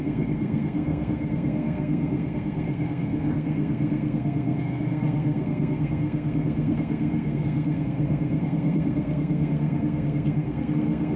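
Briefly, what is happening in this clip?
Interior running noise of an InterCity 225 passenger coach at speed: a steady low rumble of wheels on rail with a faint steady high whine.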